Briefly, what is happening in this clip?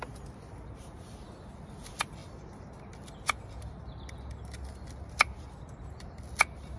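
About a dozen sharp, irregular clicks over a steady low rumble.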